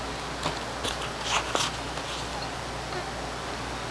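A few faint, short clicks and crackles from an unlit cigar being handled close to the microphone, over a steady low room hum.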